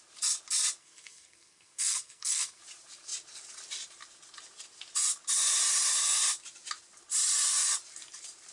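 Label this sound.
aerosol spray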